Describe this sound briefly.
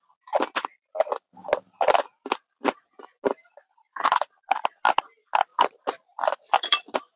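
A person biting and chewing crunchy food.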